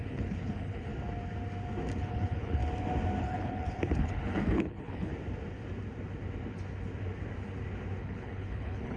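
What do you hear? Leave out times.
Toei 5500-series train running at speed, heard from inside the car: a steady rumble of wheels on rail with rain crackling on the car body.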